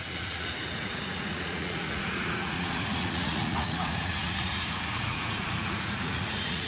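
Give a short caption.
Heavy road traffic passing close by: trucks, a bus and a tractor pulling a trailer, their engines humming under continuous tyre and road noise that swells a little as each one goes past.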